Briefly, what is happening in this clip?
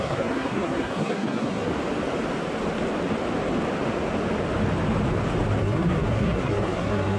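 Creek water rushing over a rocky riffle: a steady, even rush of whitewater.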